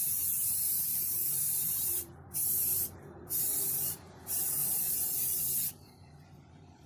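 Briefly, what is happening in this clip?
Aerosol spray paint can spraying in repeated bursts of hiss, five in all.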